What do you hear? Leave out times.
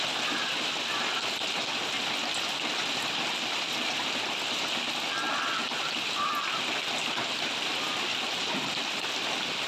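Steady rain falling on trees and foliage: a constant hiss with scattered drop ticks.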